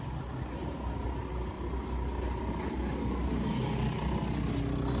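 Motor scooters riding past on a busy street, their small engines running, over general traffic noise; the engine sound grows somewhat louder toward the end.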